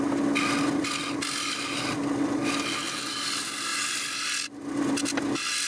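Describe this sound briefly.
Gouge cutting into the face of a wooden bowl blank spinning on a wood lathe, hollowing out the inside of the bowl, a steady hiss of shavings over the lathe's hum. The cutting breaks off briefly a few times between passes.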